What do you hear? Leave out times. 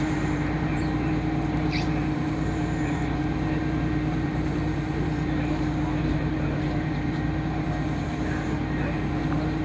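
An engine running steadily at a constant speed, a low even drone that does not change.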